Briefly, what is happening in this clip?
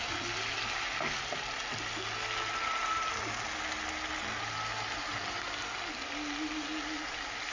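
Thick pepper-and-tomato sauce frying in oil in a pan with a steady sizzle: its liquid has cooked off. A wooden spoon stirs it.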